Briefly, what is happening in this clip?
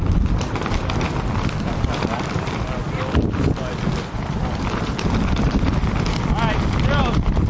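Wind rumbling on the microphone, with indistinct voices and a few sharp knocks of a volleyball being played.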